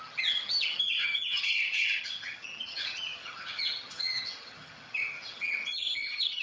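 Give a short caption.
Chopi blackbird (Gnorimopsar chopi) singing: a long, loud run of varied whistles and chirps broken by a few short pauses, over a steady background hiss.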